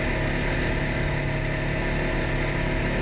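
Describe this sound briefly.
2016 Polaris RZR XP 1000 side-by-side's twin-cylinder engine running under way on a dirt trail, its pitch rising and falling as the throttle is worked.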